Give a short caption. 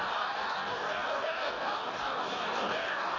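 Studio audience laughing in one long, steady wave.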